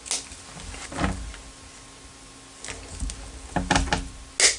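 Clear wire-reinforced anti-static dust collection hose being cut: a sharp snip just after the start, handling rustle and creak of the hose, then two loud sharp snaps near the end as wire cutters bite through the hose's anti-static wire.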